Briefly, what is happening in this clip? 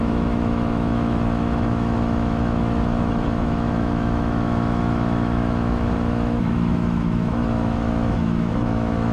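Yamaha MT-125's single-cylinder four-stroke engine running hard.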